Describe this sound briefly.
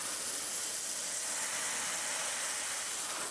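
A few crackles as masking film is peeled off a painted metal spoon lure.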